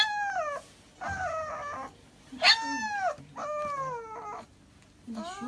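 Husky puppy crying in distress while held for an injection: about five high, arching whining cries, each under a second, with short pauses between them.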